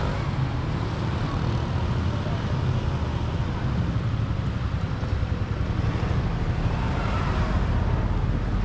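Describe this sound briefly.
Street traffic: motorbikes and cars passing, a steady low rumble.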